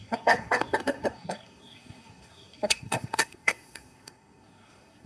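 Aseel rooster clucking: a quick run of short, sharp clucks about half a second in, and a second run around three seconds in. Faint high chirps repeat in the background.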